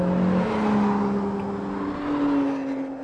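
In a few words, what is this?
sports car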